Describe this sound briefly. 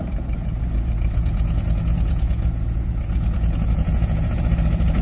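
Diesel engine of a JCB 3DX backhoe loader running under load as it scoops and lifts soil into a tractor trolley. The engine runs steadily, with its revs swelling louder and easing off several times.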